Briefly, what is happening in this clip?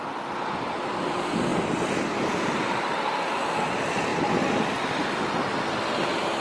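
Road noise of race support vehicles, an escort car and an ambulance, driving past.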